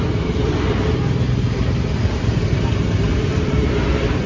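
Steady low rumble of street traffic, motor vehicles running in the background.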